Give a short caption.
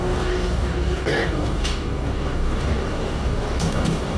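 Sigma 24-70 mm zoom lens being handled: its plastic and metal barrel parts knock and click now and then.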